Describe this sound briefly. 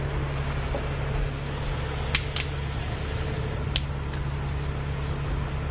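Heavy rotator tow truck's diesel engine running steadily, with a deep, even drone.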